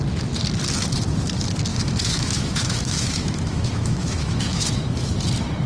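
Thin Bible pages rustling and crinkling as they are leafed through, in short irregular crisp rustles.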